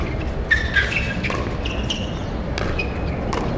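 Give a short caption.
Pickleball paddles striking a hard plastic ball in a rally.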